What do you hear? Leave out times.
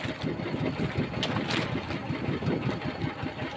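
Outrigger fishing boat's engine running steadily, with a few short knocks over it.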